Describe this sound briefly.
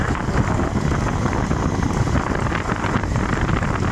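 Wind buffeting the microphone of a camera moving at speed, mixed with motorcycle engines running alongside: a loud, deep, steady rush with no break.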